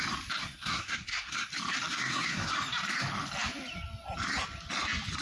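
Monkeys giving harsh, rapid calls, many short cries in quick succession, the sound of males fighting over a female.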